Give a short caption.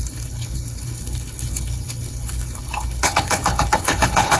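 Ground beef sizzling faintly in a frying pan over a steady low hum, as salsa is spooned in from a plastic measuring cup.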